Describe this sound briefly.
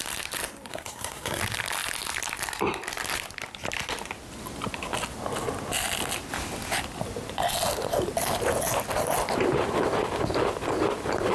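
Close-miked biting and chewing of a crisp, flaky packaged snack bar: dense, irregular crunches, bite after bite.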